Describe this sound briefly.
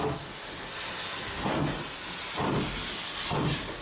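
Steam locomotive starting away: steam hissing.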